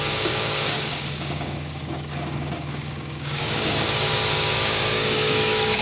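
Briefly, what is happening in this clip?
High-speed coil nail collating machine running: a steady mechanical whirr with several held hum tones under a high hiss.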